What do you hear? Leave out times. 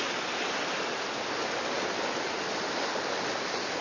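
A river rushing and cascading over granite ledges in small waterfalls and chutes: a steady, unbroken rush of water.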